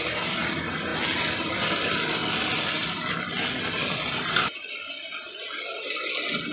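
Hornby OO gauge model train running on the track: a steady rushing whirr of the motor and wheels on the rails, which drops abruptly quieter about four seconds in.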